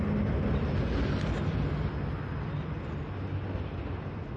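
Freight train cars rolling past on the rails, a steady rumble with one sharp clank about one and a half seconds in, fading as the end of the train moves away.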